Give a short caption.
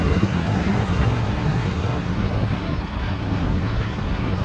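Car driving at speed: a steady low rumble of tyres and engine under a rushing wind noise on the microphone.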